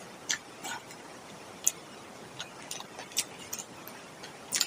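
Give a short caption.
A person eating samosa with sauce.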